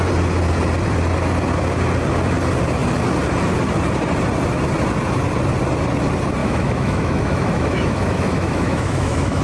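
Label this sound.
excavator engine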